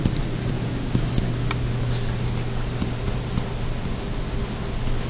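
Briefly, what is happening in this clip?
Light, irregular ticks and taps of a stylus on a tablet as handwriting is written, over a steady low hum.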